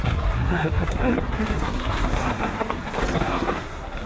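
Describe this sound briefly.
Mountain bike ridden down a dry dirt singletrack: knobby tyres rolling and scrabbling over dirt, the bike clattering over bumps, with wind rumbling on the camera's microphone.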